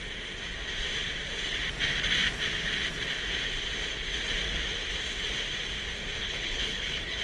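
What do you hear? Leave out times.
Wind buffeting the rider-mounted camera's microphone and water rushing under a kiteboard as it planes across choppy water.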